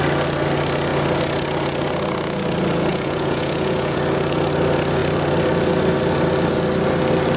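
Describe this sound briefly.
Stump grinder's 20 HP Honda V-twin gas engine running steadily under load while its Greenwheel cutter wheel grinds into a tree stump.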